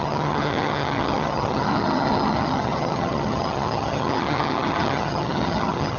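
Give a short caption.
Outdoor ambience: insects chirping in a steady, evenly repeating pattern over a low hum of distant traffic that swells and fades.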